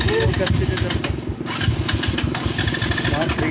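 Rusi trail motorcycle engine straining up a steep dirt climb, revving hard in two bursts, the second longer and lasting about a second and a half.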